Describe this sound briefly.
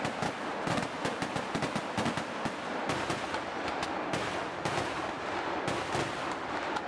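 Kerala temple-festival fireworks (vedikkettu) going off at ground level in a dense, unbroken string of rapid, loud bangs and crackles, with no pause between them.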